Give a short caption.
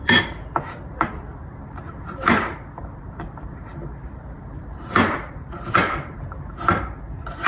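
Kitchen knife slicing garlic cloves on a wooden cutting board.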